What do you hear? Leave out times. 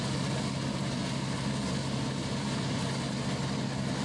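Massey Ferguson 640 combine harvester running steadily while cutting wheat: a constant engine drone with its harvesting machinery working, unchanging in level.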